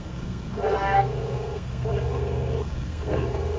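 Apple IIGS 3.5-inch floppy drive reading the archive disk during a ShrinkIt extraction: four pitched, buzzing runs of about a second each with short breaks between them, over a steady low hum.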